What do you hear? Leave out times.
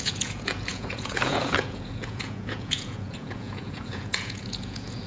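Close-up sounds of eating a fried chicken drumstick: biting and chewing with crunching of the crisp fried skin and many small clicks and crackles.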